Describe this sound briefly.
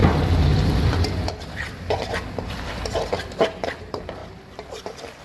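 Metal spatula and slotted spoon scraping and clacking against an aluminium wok as chicken feet are stir-fried in a fish-sauce and lemongrass glaze, with a soft sizzle underneath.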